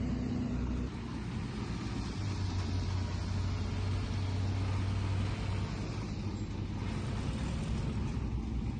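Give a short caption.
Diesel engine of heavy earthmoving machinery running steadily with a deep low drone.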